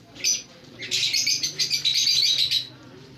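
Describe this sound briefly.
Caged parrots chirping in repeated bursts of rapid, high-pitched chirps, about four bursts with short pauses between them.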